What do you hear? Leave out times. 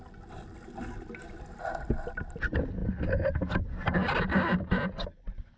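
Water sloshing and splashing against a camera held at the waterline, with irregular knocks and wind.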